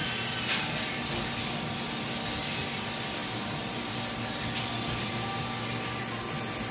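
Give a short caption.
Steady drone of running injection molding machinery.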